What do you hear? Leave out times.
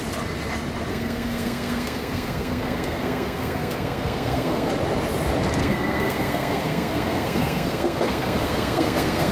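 Onboard running noise of a Class 317 electric multiple unit: a steady rumble of wheels on the rails with a few sharp ticks.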